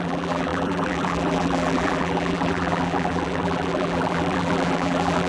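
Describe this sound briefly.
Steady road traffic on a seafront road.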